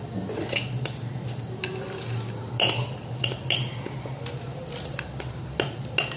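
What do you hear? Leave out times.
A metal spoon clinking and scraping against a glass bowl and a steel cake ring as a crushed cookie-and-butter crumb mixture is spooned out and pressed down.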